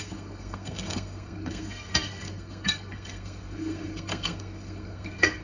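Kitchen utensils and plates clinking and knocking lightly as food is handled and plated: about half a dozen separate taps, the loudest near the end.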